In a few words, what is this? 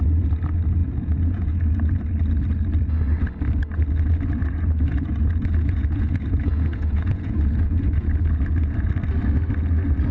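motorcycle engine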